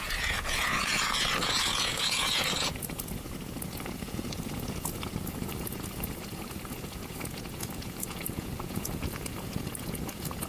Trachoulas Beach, Gortina, Greece - Cooking with Fire
You can listen to the fire and the water boiling. We were cooking lentils..